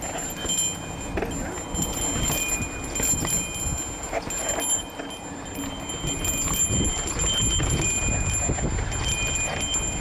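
Mountain bike rolling fast down a dry dirt trail: tyres crunching over dirt and stones, with the bike rattling and clicking over bumps, and wind rumbling on the camera microphone, heavier in the second half.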